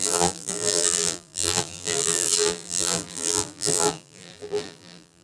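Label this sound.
spatula stirring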